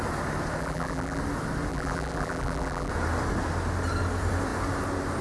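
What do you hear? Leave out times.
Steady city road traffic: cars passing in a continuous rumble, with the hum of engines rising and falling.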